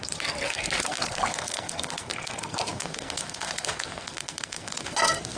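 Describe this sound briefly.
Small wood campfire of dry sticks crackling with dense, irregular pops as it burns up from a freshly lit tinder bundle, not yet down to a bed of embers.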